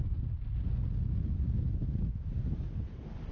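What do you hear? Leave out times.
Wind buffeting the microphone on an exposed mountain top: a loud, continuous low rumble that rises and falls in gusts.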